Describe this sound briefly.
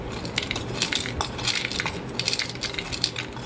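Toy kitchen pieces clattering: small hard pieces rattling and clinking against a small aluminium bowl and a plastic basket, in a quick, irregular run of clicks.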